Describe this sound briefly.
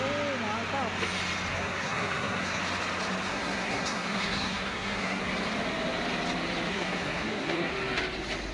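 A truck engine running.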